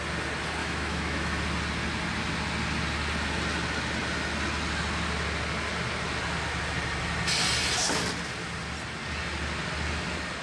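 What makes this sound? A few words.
train carriage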